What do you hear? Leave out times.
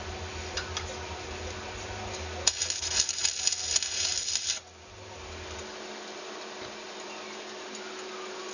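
Stick (arc) welding.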